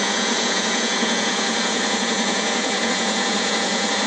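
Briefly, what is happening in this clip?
Magic Bullet personal blender running continuously, chopping apple pieces into pulp for juice.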